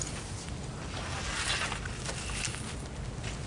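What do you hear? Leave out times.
Camera gear and a camera bag being handled: rustling, scraping and a few sharp clicks over a low, steady room hum, starting after a moment of silence.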